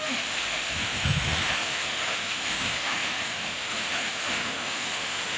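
Waterfall: water pouring down a rock face, a steady, even rush of falling water.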